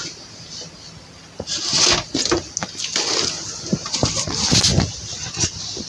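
Rummaging among stored household items by hand: scattered light knocks, taps and rustles as things are moved, after a brief quiet spell near the start.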